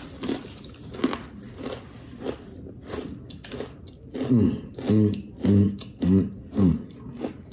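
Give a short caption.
Close-up crunching and chewing of a crisp fortune cookie.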